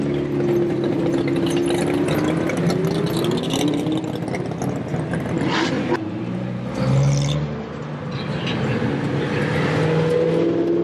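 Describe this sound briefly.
Sports cars driving past one after another, a Ferrari among them, their engines revving and rising in pitch as they pull away. The sound swells again as another car passes.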